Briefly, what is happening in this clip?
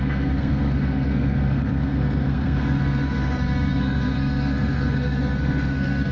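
Survey ship's engines and onboard machinery running with a steady, loud drone, a low hum with several steady whining tones above it.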